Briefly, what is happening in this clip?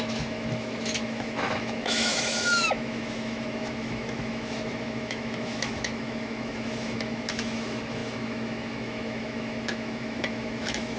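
Steady machine hum with a low steady tone, with small handling clicks as a steel tape measure is drawn out and held against a plastic 3D-printed statue.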